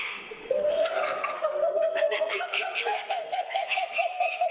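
A man's voice holding a high, sustained warbling note, its pitch wobbling up and down about four to five times a second: a practised vocal trick.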